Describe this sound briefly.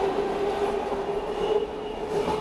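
MARTA rapid-transit train accelerating out of a station past the platform, its electric traction motors whining in tones that rise slowly in pitch, with a few clicks of wheels over the rails.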